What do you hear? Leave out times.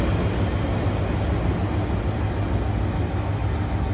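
Former JNR 455/413-series express-type electric train running on the adjacent track.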